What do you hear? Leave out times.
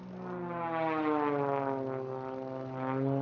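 Piston engine and propeller of an aerobatic airplane in flight.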